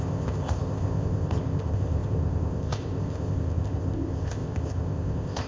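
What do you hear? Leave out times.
A fortune-teller's deck of playing cards being handled and laid out on a cloth-covered table.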